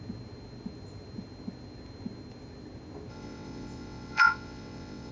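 A single sharp clink with a brief ring about four seconds in, over a faint low hum and a thin steady high whine.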